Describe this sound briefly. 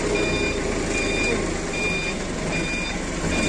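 Forklift's warning beeper sounding a steady series of short, evenly spaced beeps over its running engine.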